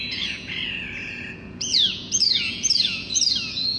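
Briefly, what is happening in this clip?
Caged sunbird (kolibri wulung) singing loudly and without pause.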